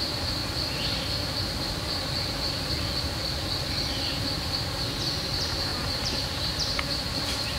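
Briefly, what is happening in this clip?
Insects trilling in one steady high-pitched drone, with a few light clicks and taps.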